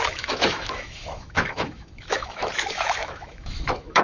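Hooked sea bass thrashing at the water's surface beside a small boat, making irregular splashes, one louder splash near the end.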